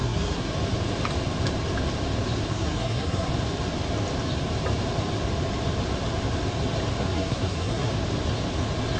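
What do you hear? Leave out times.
Steady background rumble, with a few faint wet squelches and clicks from a hand kneading marinade into raw chicken wings.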